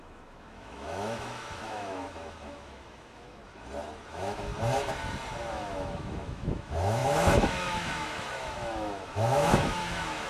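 2014 Ford Fusion SE's naturally aspirated 2.5-litre inline-four on its stock exhaust, heard at the tailpipes, revved four times from idle. Each time the pitch climbs and drops back, and the last two revs are the loudest.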